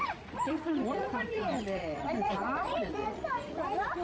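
Overlapping voices of children and adults, with short animal calls mixed in.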